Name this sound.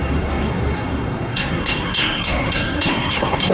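crossing bell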